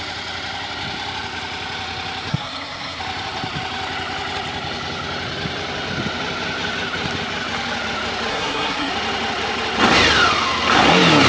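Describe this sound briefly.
Suzuki DL650 V-Strom's 645 cc V-twin idling steadily in neutral.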